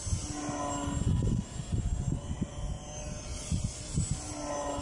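High-wing radio-controlled model airplane's motor and propeller buzzing as it flies circuits, swelling and bending in pitch as it passes close twice, about four seconds apart. Low gusts of wind buffet the microphone throughout.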